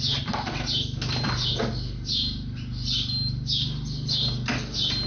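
BAAM electric treadmill running at speed 8: a steady low motor and belt hum, with a few knocks as feet land on the moving belt.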